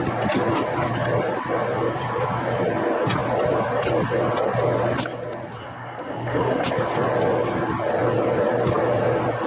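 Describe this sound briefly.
A pneumatic air nailer driving nails into pine boards: about a dozen sharp single shots at irregular intervals, some in quick pairs, over a steady hum.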